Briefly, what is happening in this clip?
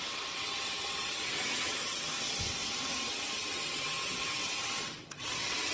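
Small electric gear motors of toy excavators whirring steadily while the plastic tracks and wheels drive over a tile floor.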